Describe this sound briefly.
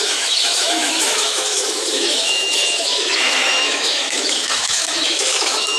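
Racing pigeons cooing softly around the loft, with small birds chirping and whistling in the background.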